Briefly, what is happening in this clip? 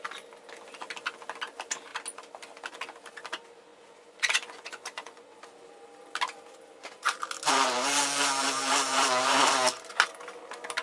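Craftsman buffer-polisher running on a fogged plastic headlight lens, buffing in rubbing compound.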